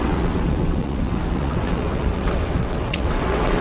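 Heavy wind-driven rain beating on a moving car, heard from inside the cabin: a steady rushing noise with a few sharp ticks about two to three seconds in.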